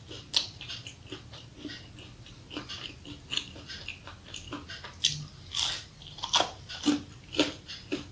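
Person biting and chewing a crispy aloo pakora (fried potato fritter), a run of irregular crunches that come thicker and louder in the second half.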